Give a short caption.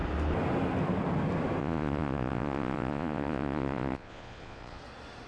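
Motor vehicle engine and road traffic noise with a steady low hum.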